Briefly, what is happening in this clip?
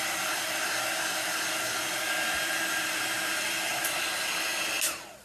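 Handheld dryer blowing steadily with a motor whine, drying chalk paste.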